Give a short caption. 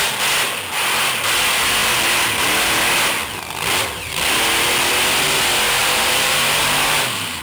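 Monster truck engine running loud and steady.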